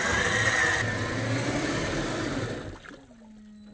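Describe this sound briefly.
1/10-scale RGT EX86190 RC crawler wading through a shallow creek: water splashing and churning around its tyres over the whine of its 550 electric motor and gearbox.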